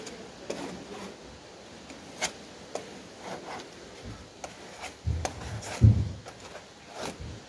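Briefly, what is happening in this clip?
Hand spreader scraping and smoothing green body filler over a car's sill panel.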